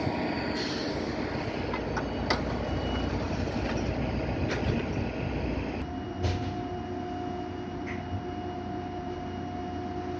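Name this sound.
train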